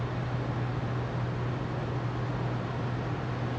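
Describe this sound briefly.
Interior cabin noise of a Volkswagen up! with its 75 hp 1.0-litre three-cylinder petrol engine, cruising at a steady speed: a constant low engine drone under road and wind noise.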